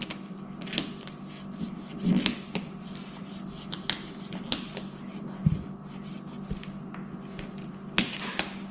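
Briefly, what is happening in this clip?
Vinyl tint film crackling and ticking in scattered bursts as it is pressed and tucked by hand around a car tail light.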